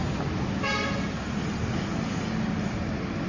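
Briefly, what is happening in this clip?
City road traffic.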